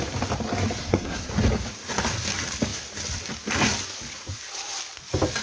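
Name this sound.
leaf rustling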